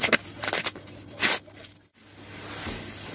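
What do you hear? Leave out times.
Unboxing noises: a box cutter slicing packing tape and cardboard, and cardboard scraping and rustling as the box is opened.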